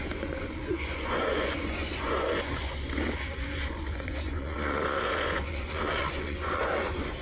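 Close-up chewing of a mouthful of powdery starch chunks: soft munching bursts about once a second, loudest about five seconds in.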